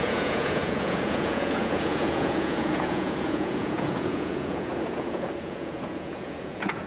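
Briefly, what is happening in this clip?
BR Class 08 diesel shunter's English Electric six-cylinder diesel engine running as it hauls coaches slowly along the platform. Wheels squeal and clank on the rails as the coaches roll past.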